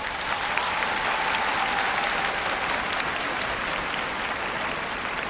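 Large arena crowd applauding, a steady dense clatter of many hands clapping, at the close of a figure skating performance.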